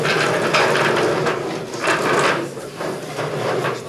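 Wooden chairs dragged, scraped and knocked over a tiled floor as many people move their seats at once, loudest in the first second and again about two seconds in.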